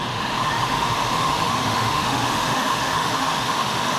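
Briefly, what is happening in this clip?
Tractor engine running with a steady whirring hum.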